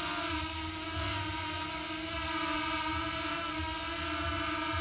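DJI quadcopter drone's propellers whirring steadily as it hovers just after takeoff, an even, high-pitched hum.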